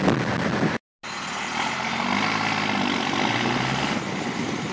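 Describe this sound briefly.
1993 first-gen Dodge Ram's 5.9 L 12-valve Cummins turbodiesel, injection pump turned up, pulling hard through the gears and rolling coal, with its pitch rising and falling as it revs.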